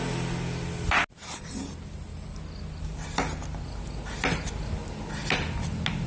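Kitchen knife chopping pumpkin on a wooden cutting board: five sharp knocks of the blade striking the board, the first the loudest, the rest about one a second. A low steady hum runs underneath, and the sound cuts out for a moment just after the first knock.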